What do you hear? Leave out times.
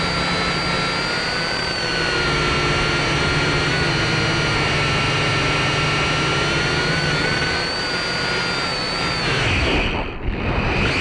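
Small camera drone's electric motors and propellers whining, heard close up from the drone itself.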